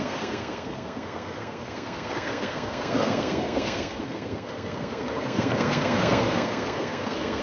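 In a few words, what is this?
sea waves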